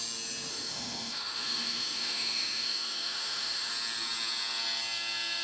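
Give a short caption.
Angle grinder with a thin cut-off disc running and cutting into the edge of a sheet-steel panel, a steady high whine with grinding hiss, to make a short relief slit for a sharper bend.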